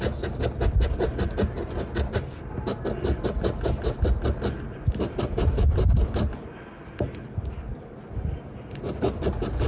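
A coin scraping the latex coating off a paper scratch-off lottery ticket in runs of quick back-and-forth strokes, with short pauses between runs and a longer pause past the middle.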